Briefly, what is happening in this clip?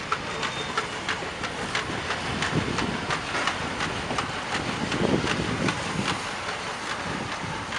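Vale of Rheidol narrow-gauge steam tank locomotive No. 8 and its wooden-bodied coaches rolling past, with a low rumble and many sharp clicks and clanks from wheels and couplings over the rail joints.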